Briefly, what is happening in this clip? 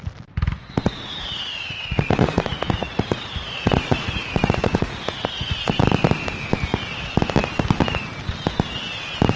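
Fireworks display.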